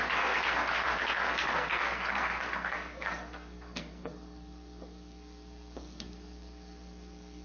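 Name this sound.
applause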